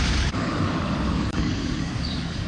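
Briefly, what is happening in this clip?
Small birds chirping repeatedly over outdoor background noise.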